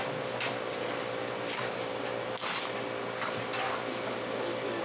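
Light, scattered knocks and clatter of a knife, cutting board and dishes being handled during tuna sashimi preparation, with a brief scrape a little past halfway, over a steady hum.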